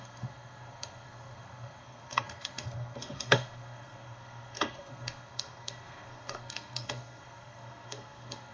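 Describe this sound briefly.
Irregular clicks of a computer mouse and keyboard, some single and some in quick little runs, a few of them louder, over a faint steady hum.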